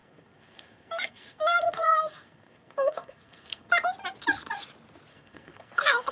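A child's high-pitched voice in short bursts of a second or so, with quiet pauses between.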